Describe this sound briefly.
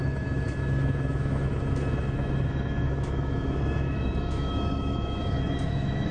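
A helicopter's turbine engine and rotor running, heard inside the cockpit: a steady high whine over a loud low drone.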